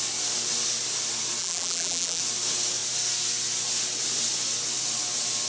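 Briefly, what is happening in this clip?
Tesla coil firing: electric arcs leap from its top sphere to the surrounding copper cage with a steady, loud, hissing buzz that does not let up.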